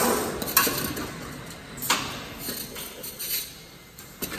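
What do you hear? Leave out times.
Jug palletizer robot at work.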